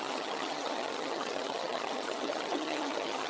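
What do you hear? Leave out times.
Stream water running over rocks, a steady rushing and trickling.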